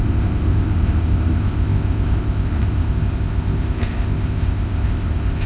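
A steady low hum with a slight, regular pulsing in it, over a faint even hiss.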